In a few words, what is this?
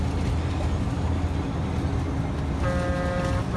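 truck engine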